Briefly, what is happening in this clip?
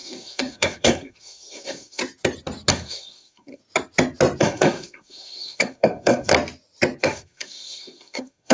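A 12 mm bevel-edge chisel pushed by hand through wood, paring waste from a halving-joint housing. It makes short crisp cuts and knocks as chips break away.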